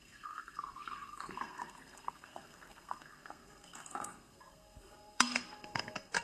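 Water poured from a glass bottle into a ceramic bowl, trickling and splashing for about four seconds. A run of sharp clicks and knocks follows near the end.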